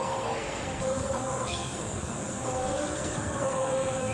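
Outdoor ambience of steady high-pitched insect buzzing, with faint distant voices and one short bird chirp nearly two seconds in.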